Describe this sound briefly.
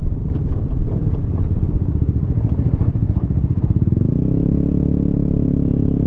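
Yamaha X-Max maxi-scooter riding along, its engine running steadily under a rush of wind on the microphone.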